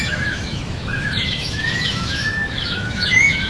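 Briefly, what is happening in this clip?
Small songbirds chirping and calling in quick runs of short, high notes, some runs stepping down in pitch. The calls come in busier, louder spells several times.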